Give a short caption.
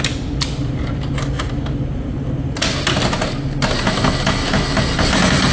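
Hand tool clicking and rattling on the metal of a ceiling cassette air-conditioner unit as a ground wire is undone. First a few scattered clicks.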